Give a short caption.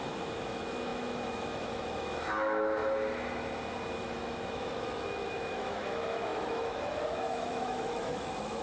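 Osaka Metro 21 series subway train standing at the platform with a steady equipment hum.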